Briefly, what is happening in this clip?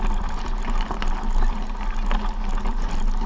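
Footsteps on a loose, stony trail, a dense run of irregular crunches and knocks, over a steady low rumble on the microphone.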